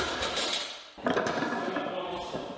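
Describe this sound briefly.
A 220 kg barbell loaded with bumper plates being pulled and set back down on the lifting platform in quick speed-deadlift reps.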